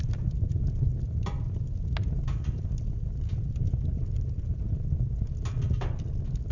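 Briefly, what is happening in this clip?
Wood fire burning, with a steady low rumble and irregular crackles and pops from the burning logs.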